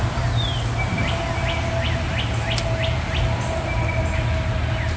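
Wild birds singing: one bird gives a quick run of short, sharp, falling notes, about three a second, from about a second in for a couple of seconds, over a steady low rumble.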